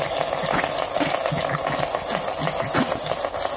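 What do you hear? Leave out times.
Wind-up swimmer bath toy running, its clockwork whirring with a fast, even ticking as the arms turn.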